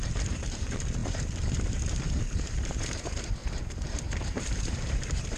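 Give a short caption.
Mountain bike riding fast down rough singletrack: tyre noise, knocks and rattles of the bike over rocks and turf, under heavy wind rumble on the microphone.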